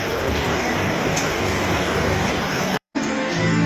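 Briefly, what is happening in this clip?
Steady rushing background noise of a large exhibition hall, with no distinct events.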